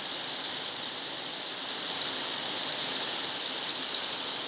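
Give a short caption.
Heavy rain pouring down steadily on corrugated metal roofing and waterlogged ground: a dense, even hiss with no letup.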